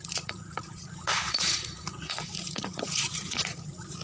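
Steel claw hammer striking a stone, about eight sharp clinks of metal on rock at an uneven pace, the loudest about one and a half seconds in with a brief crumbling crack. The stone is a chunk of fossil palm-wood agate being chipped open to expose its inside.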